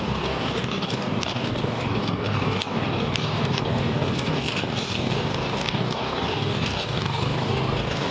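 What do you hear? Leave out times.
Homemade three-wheel go-kart being driven, its 6.5-horsepower single-cylinder engine running steadily under load through a small-truck four-speed transmission, with wind noise on the microphone.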